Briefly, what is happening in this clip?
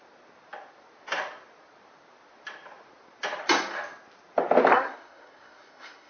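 Sharp metal-on-metal taps on a large bolt used as a drift, knocking a seized part out of a blender's metal drive housing clamped in a vise: about six ringing knocks at uneven spacing.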